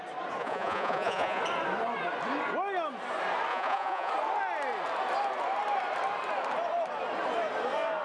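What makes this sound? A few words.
sneaker squeaks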